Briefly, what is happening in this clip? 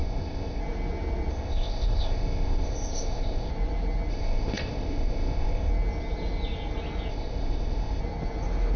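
Small birds chirping now and then in the background over a steady low noise.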